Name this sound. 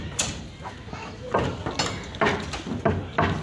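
rebar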